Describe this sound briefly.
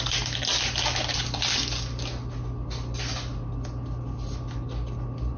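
A trading-card booster pack's foil wrapper being torn open and crinkled.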